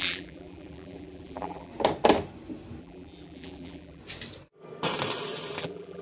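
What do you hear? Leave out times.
Metal hand tools (pliers and wrenches) clinking and scraping as they are handled and picked up off a concrete floor, with several short knocks.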